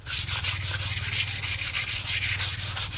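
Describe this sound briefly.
Sandpaper rubbed by hand over a wooden boat paddle: fast back-and-forth scratching strokes in long runs that stop and start several times. This is finish sanding to leave the blade smooth.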